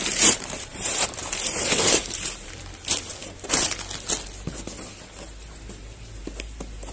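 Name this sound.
plastic bag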